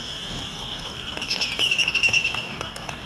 United States Minor Outlying Islands - Laysan albatross soundscape ...
Laysan albatross soundscape ... Sand Island ... Midway Atoll ... laysan albatross calls and bill clapperings ... white terns ... canaries ... open lavalier mics either side of a fur covered table tennis bat used as a baffle ... wind thru iron wood trees ... background noise ...